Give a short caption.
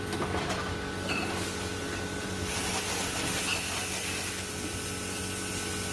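Mondo & Scaglione F.I.I.N.1 case-packing monoblock running.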